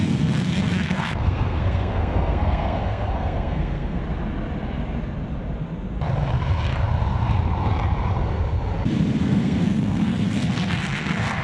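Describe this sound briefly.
F-15 Eagle fighter jets taking off, their twin jet engines at full power with afterburners lit: a loud, continuous jet roar. It changes abruptly several times as the audio cuts from one takeoff to another.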